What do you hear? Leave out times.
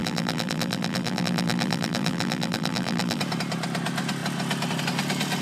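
Romet Ogar 205 moped's 50 cc single-cylinder two-stroke engine idling steadily.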